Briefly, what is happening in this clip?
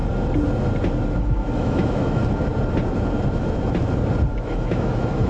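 Jeep Cherokee Trailhawk driving slowly on a dirt off-road trail.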